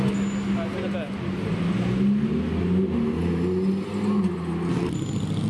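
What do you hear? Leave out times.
Sports car engines accelerating away one after another, each rising in pitch through the revs with drops at the gear changes.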